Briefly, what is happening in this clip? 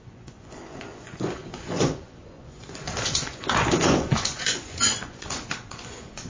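Handling noises as a cardboard cereal box and small candy packets are moved and rustled on a wooden floor.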